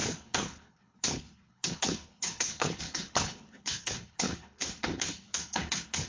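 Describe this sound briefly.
Drums being played.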